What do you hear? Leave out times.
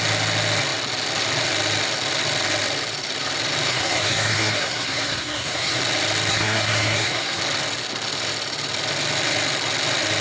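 Sewing machine stitching fabric.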